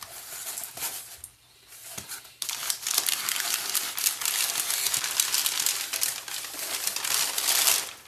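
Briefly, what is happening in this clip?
Cardboard shipping box being opened by hand: packing tape tearing and cardboard flaps rustling, with a few sharp snaps.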